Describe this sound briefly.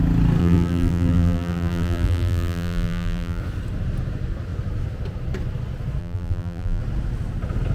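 Motorcycle running, heard from on the bike amid road traffic, getting louder as it pulls away from a stop and picks up speed, with a growing low rush of wind on the microphone.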